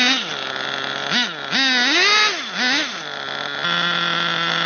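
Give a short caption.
Small two-stroke nitro glow engine of a water-cooled RC snowmobile revving up and down as it drives on snow, its pitch rising and falling over and over.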